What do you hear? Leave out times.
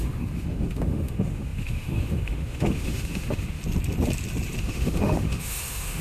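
Wind buffeting the microphone over tyre noise from bicycles riding on a concrete road, with scattered knocks and rattles as the bikes go over bumps and cracks.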